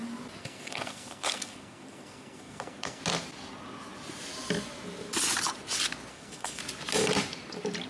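Things being put down and handled on a wooden table: scattered knocks, rustles and scrapes from a pencil case, a plastic water bottle, papers and a laptop. The loudest is a single thump about seven seconds in.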